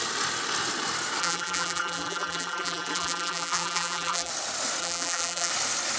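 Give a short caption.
Diesel farm engines at work in a field.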